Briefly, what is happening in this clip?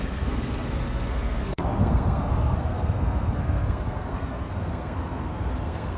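Street ambience with road traffic: a steady low rumble of cars, no voices.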